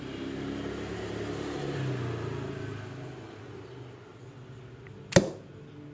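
A single sharp snap about five seconds in as the homemade mini bamboo crossbow is shot and its bamboo bolt strikes the cardboard target. Before it, a low rumble swells and fades.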